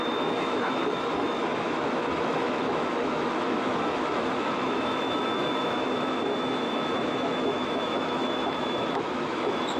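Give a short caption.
Steady running noise inside a Korail 311000-series electric subway car travelling at speed: a continuous rumble of wheels on rail, with a thin, steady high whine over it.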